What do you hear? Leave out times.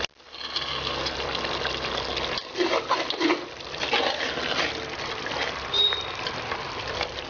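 A steady rushing hiss.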